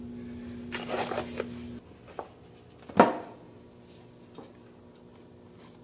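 Hardback books being handled: a short rustle, then one sharp thump about two and a half seconds in as a book is set down on a shelf, followed by a few faint clicks. A steady low hum cuts off about one and a half seconds in.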